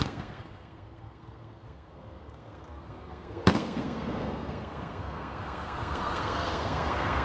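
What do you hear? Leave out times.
Fireworks display.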